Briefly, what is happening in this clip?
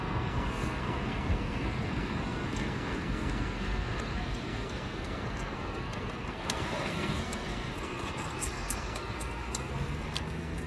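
Car running, heard from inside the cabin: a steady low rumble of engine and road noise, with a few light clicks.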